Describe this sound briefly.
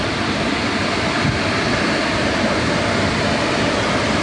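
Electric locomotive hauling loaded goods wagons past: a steady loud rumble of wheels on the track and running gear.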